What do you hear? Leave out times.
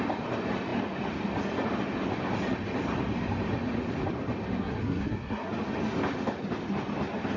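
Express train's passenger coaches running past close by, a loud steady rumble with the wheels clattering over the rail joints.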